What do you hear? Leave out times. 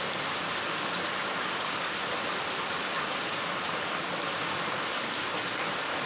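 Heavy rain falling on a paved lane: a steady hiss of rain, with scattered sharper drop hits.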